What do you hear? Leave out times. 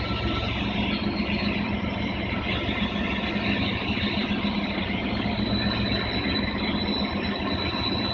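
BNSF diesel-electric freight locomotives running under load as they haul an empty grain train up the grade, a steady low drone with a slow pulse. High, thin wheel-squeal tones from the cars on the curve come and go over it.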